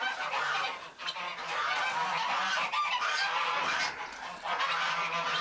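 A flock of domestic geese honking loudly, many calls overlapping into a continuous racket that eases briefly a couple of times.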